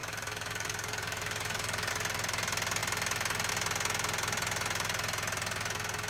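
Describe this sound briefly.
Massey Ferguson 573 tractor's diesel engine idling steadily.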